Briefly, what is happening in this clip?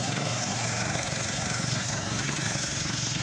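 A small engine running steadily at one constant speed.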